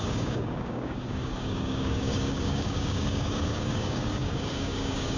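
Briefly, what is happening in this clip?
Police motorcycle's engine running under way, its note drifting up and down a little with the throttle, with wind and road noise rushing past the microphone.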